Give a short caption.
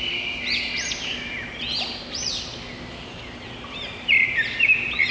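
Birds singing.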